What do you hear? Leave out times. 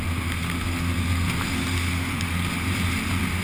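Wind buffeting the microphone and choppy water splashing against an inflatable boat's hull as it motors along.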